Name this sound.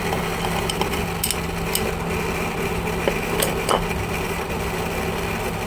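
hum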